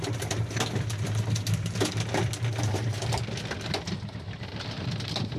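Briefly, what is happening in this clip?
Small fishing boat's engine running steadily, with a scatter of short, irregular knocks and rattles.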